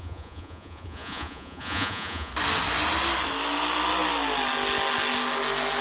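Drag race car engine at full throttle, cutting in suddenly about two and a half seconds in over a low rumble of idling engines, very loud, its pitch climbing and then dropping as the car runs down the track.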